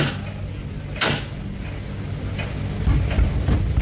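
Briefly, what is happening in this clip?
Glass pane in a rubber seal being worked into a truck cab's window frame with a pull cord and hand pressure.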